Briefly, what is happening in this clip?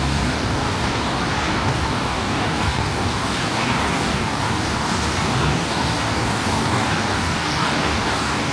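City street traffic on wet roads: a steady hiss of car tyres on wet pavement and passing cars.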